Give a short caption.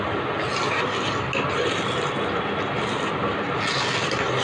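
A spatula stirring and scraping thick, bubbling moong dal with gongura leaves around a pan.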